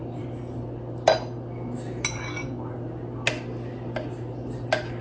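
A metal spoon clinking against glass dishes four times as cream is scooped from a glass bowl and spooned onto strawberries in a glass cup, the first clink the loudest. A faint steady low hum runs underneath.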